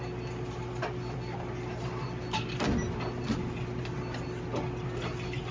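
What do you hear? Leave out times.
A grooming brush stroking through a cat's fur, soft strokes with a few light knocks, over a steady electrical hum.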